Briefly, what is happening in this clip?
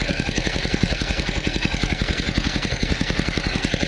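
Large table circular saw ripping a coconut-palm log lengthwise, the blade cutting continuously over the steady running of the machine's engine.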